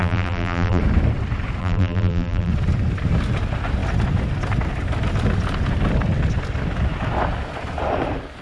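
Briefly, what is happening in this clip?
Downhill mountain bike on a Trek Session frame ridden fast down a dirt jump trail: wind buffeting the GoPro microphone as a deep rumble, over tyre roar and rattle on dirt.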